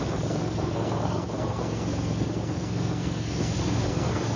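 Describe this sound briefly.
Jet boat's engine running steadily under way, with wind buffeting the microphone.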